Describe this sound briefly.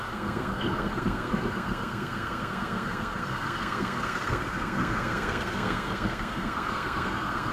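Motorcycle riding through city traffic: steady engine and road noise.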